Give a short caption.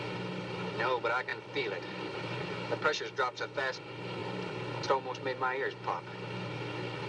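Motor cruiser's engines running with a steady low drone.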